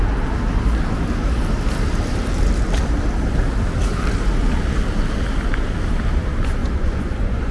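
Steady street ambience: the low rumble of city traffic, mixed with wind buffeting the microphone.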